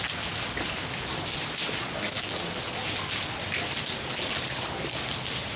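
Steady rain falling on wet paving: an even hiss dotted with many quick, sharp drip and spatter ticks.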